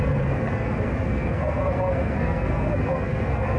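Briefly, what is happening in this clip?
Cabin noise inside a moving passenger van: a steady engine and road rumble, with faint indistinct voices under it.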